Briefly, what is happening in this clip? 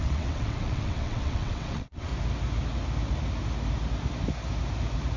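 Surf breaking and washing on a sandy beach under steady wind rumbling on the microphone.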